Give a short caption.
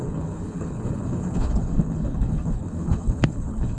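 Cable car gondola riding along its haul cable, heard from inside the cabin.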